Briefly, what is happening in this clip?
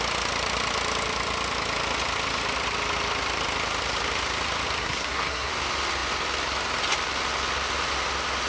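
Ford tractor diesel engines running steadily under load while ploughing: a Ford TW-15 first.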